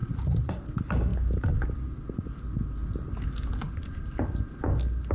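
Thick banana bread batter being stirred and folded with a spatula in a glass bowl: irregular wet squelching and slapping strokes.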